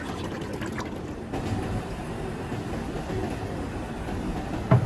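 Steady low rumbling factory background noise, with a single heavy thump about five seconds in.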